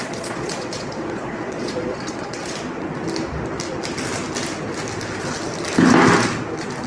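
Plastic wrapping crinkling faintly as a wrapped lunch box is handled. About six seconds in, a single louder bump and rustle as the wrapped box is set down on the table.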